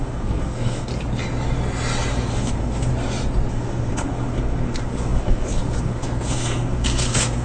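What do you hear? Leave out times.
Close-miked eating sounds: biting into and chewing fried chicken drumsticks, with rustling of the aluminium foil they sit on and scattered small clicks, over a steady low hum.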